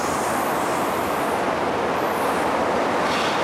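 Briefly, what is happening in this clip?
An MTR electric train running past on a viaduct: a steady rolling rumble and rush of wheels on rail, with several brief high-pitched wheel squeals.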